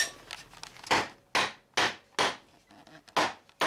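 Wooden mallet striking the end of a new wooden axe handle, driving the handle down into the axe head: about seven sharp knocks, a little under half a second apart, with a short pause about halfway through.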